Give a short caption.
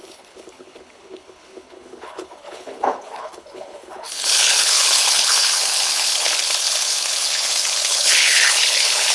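Skinned rat carcasses sizzling in hot oil in a frying pan.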